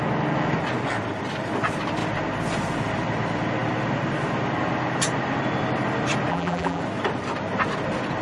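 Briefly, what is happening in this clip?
Semi-truck's engine and road noise heard from inside the cab as the rig drives along, running steadily.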